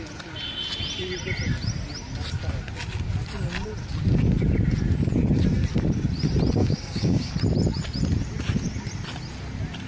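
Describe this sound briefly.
Outdoor ambience with birds giving runs of quick, high rising chirps several times.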